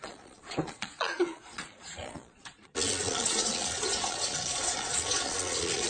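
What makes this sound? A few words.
toilet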